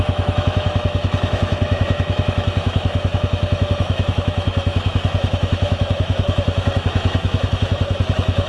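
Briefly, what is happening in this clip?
Polaris Ranger side-by-side's engine idling steadily, with a rapid, even pulse.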